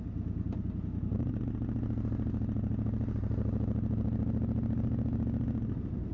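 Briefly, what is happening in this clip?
Triumph Scrambler 1200 XC's 1200 cc parallel-twin engine under way in traffic, heard from the rider's seat.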